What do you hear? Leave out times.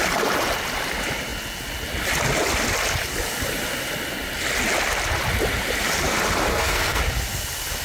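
Small waves lapping onto a shallow sandy shore.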